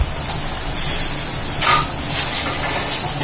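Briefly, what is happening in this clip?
Thick potato bhaji gravy bubbling in a steel kadai as a steel ladle stirs it.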